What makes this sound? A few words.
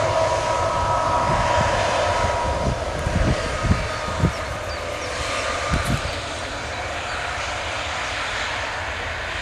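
jet engine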